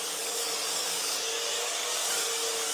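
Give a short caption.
Angle grinder spinning up and grinding down weld beads on a steel sheet-metal patch panel.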